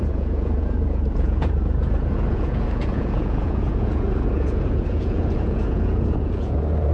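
Fishing boat's inboard engine running with a steady low drone, mixed with the rush of water and air. About six seconds in it gets louder and more even, as the boat runs at speed throwing a wide wake.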